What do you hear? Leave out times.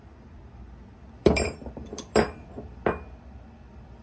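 Steel hand tools clinking and knocking together.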